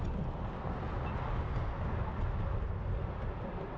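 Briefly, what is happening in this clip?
Wind rumbling on the microphone of a camera moving along on a bicycle, mixed with city traffic noise.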